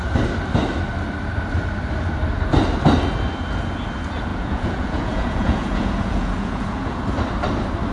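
E217 series electric multiple unit pulling out and running away from the platform, a steady rumble with its wheels clacking over rail joints, the loudest two clacks about two and a half seconds in.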